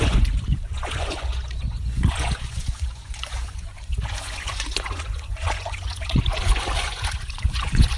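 Hands digging and scooping through wet mud in shallow water: irregular squelches, splashes and sloshing water.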